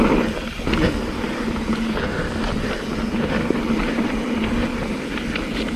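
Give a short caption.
Mountain bike riding down a rough trail, with wind on the camera and the bike rattling over the ground.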